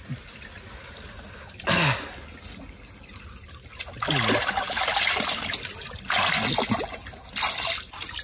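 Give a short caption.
Shallow muddy water trickling and splashing as hands grope through it for freshwater prawns.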